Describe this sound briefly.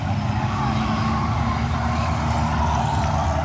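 Engines of a field of stock cars racing on a short oval track, several running at once, loud and steady, with pitch wavering as cars pass.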